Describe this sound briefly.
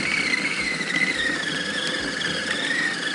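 Electric food processor running, kneading paratha dough: a steady high motor whine that wavers slightly in pitch.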